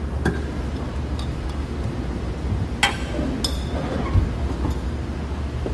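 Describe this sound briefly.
Scattered metal clanks and clinks of a steel ladle against a steel wok and bowls.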